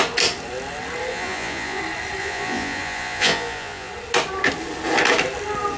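Sony SL-HF400 Betamax VCR's tape transport: two sharp mechanism clicks, then a motor whirring with a shifting pitch for about three seconds, then a run of further clicks as the mode changes and the whir dies away. The rewind starts and then quits, a fault the owner puts down to the front system-control circuit board.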